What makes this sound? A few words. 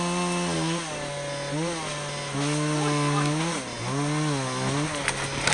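chainsaw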